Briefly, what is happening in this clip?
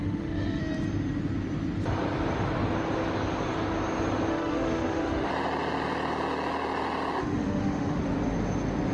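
Roar and rumble of Sarmat strategic missile launches from a silo, in a string of edited clips whose sound changes abruptly several times.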